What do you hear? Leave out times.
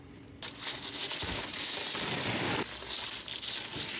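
Groceries being loaded into a car's cargo area.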